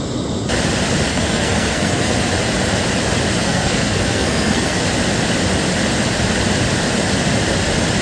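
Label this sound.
waterfall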